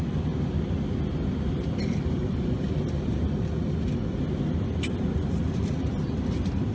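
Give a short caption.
Steady cabin noise inside an Airbus A321-200 in flight: the low rumble of the engines and rushing air over the fuselage, with a faint steady whine above it.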